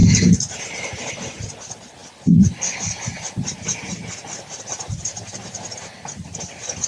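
Bristle paintbrush scrubbing and dabbing acrylic paint onto a canvas, a run of faint, scratchy strokes. Two louder low thuds come at the very start and about two and a half seconds in.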